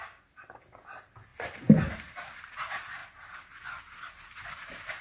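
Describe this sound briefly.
Two English bulldog puppies play-fighting: panting and snuffling throughout, broken by a few short, loud barks.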